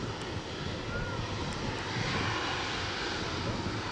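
Boeing 757 jet engines running as the airliner rolls along the runway: a steady rumble with a rushing hiss that grows louder about two seconds in.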